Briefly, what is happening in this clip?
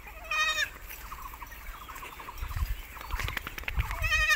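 Black Bengal goats bleating.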